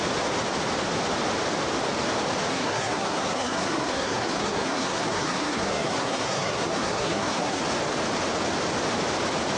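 Whitewater rapids rushing steadily, a continuous even noise with no breaks.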